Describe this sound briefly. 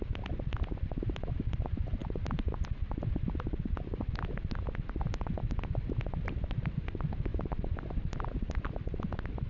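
Loud, steady low-pitched rumble with constant crackling clicks: a bass-heavy speaker-cleaning sound meant to shake dust out of a buzzing phone speaker.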